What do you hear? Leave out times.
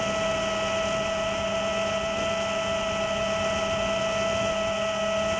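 Steady, high whine of the four 2307 2400kv brushless motors and propellers of an iFlight Battle Axe 5-inch FPV quadcopter holding a steady throttle in flight. The whine is heard close up through the quad's onboard GoPro, with a rushing noise underneath.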